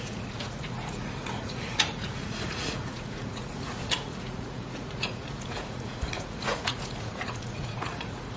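Chewing a mouthful of pepperoni pizza, with a few short, sharp mouth clicks and smacks scattered through it over a steady low hum.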